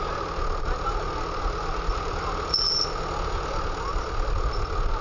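Bulldozer's diesel engine running steadily at idle: a low rumble with a constant whine over it. A brief high squeak sounds about three seconds in.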